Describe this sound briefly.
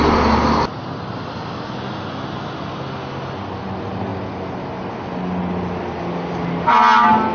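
Buses driving past, their engines and road noise rising and falling.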